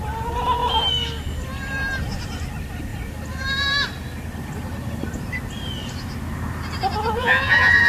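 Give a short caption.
Goats bleating on and off, about half a dozen short wavering calls spread through, fairly quiet overall.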